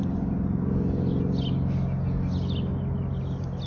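Steady low hum of a nearby vehicle engine running, with a few short bird chirps over it.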